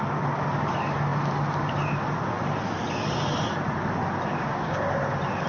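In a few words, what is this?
background ambience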